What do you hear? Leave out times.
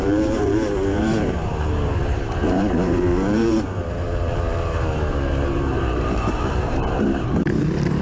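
Yamaha YZ250 two-stroke dirt bike engine revving up and down over and over as it is ridden hard, heard from on the bike.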